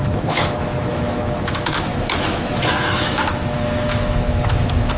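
Small mechanical parts clicking and clacking at uneven intervals, with a short rattling whirr about three seconds in, over a faint steady hum.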